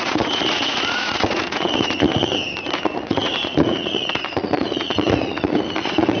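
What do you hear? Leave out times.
Consumer aerial fireworks going off in a dense, continuous barrage of popping and crackling reports.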